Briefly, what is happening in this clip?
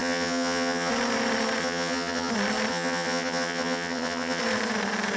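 6-inch FPV drone's brushless motors and propellers whining steadily, heard through the onboard camera.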